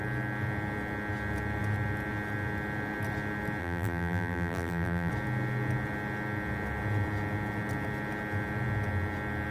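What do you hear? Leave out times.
Steady electrical hum with a fixed whine from a hot-air rework station blowing on a phone circuit board, set to half heat to soften the underfill paste around the chip.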